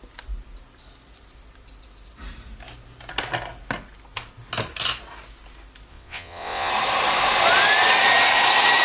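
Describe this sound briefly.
A few light clicks.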